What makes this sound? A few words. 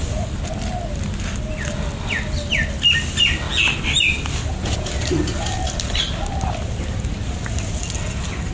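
bird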